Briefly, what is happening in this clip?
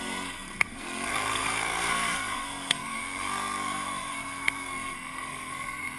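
ATV engine running under way, revving up and easing off several times, with a few sharp knocks as the machine jolts over rough ground.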